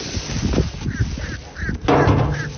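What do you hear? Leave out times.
A plastic trash bag rustling as it is lowered into an outdoor trash can.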